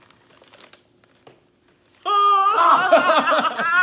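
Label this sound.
laughter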